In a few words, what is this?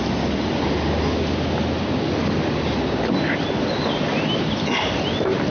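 rope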